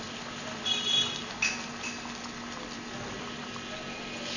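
Thin fish-and-brinjal curry boiling steadily in a pot on a clay stove as its gravy boils down, with a short metal clink from the ladle against the pot about one and a half seconds in.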